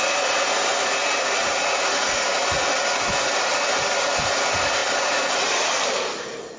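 Handheld hair dryer blowing steadily on a lock of freshly sprayed, teased hair, then switched off about six seconds in and winding down over a second.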